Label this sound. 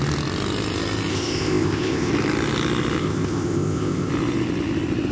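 ATV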